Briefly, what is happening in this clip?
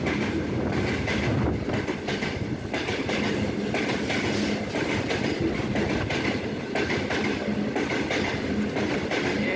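A long Indian Railways freight train of covered boxcars rolling past at speed. It makes a steady rumble of steel wheels on rail with a rapid run of clicks as the wheels cross the rail joints.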